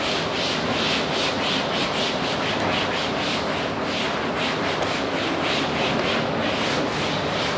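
A cloth rubbing chalk off a chalkboard in quick back-and-forth wiping strokes, about three or four a second.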